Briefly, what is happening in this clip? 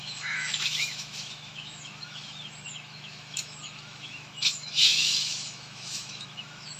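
Crows cawing.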